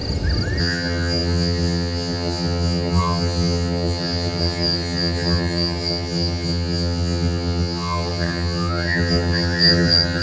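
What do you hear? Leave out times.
Night bush ambience: an insect trill pulsing fast and steadily.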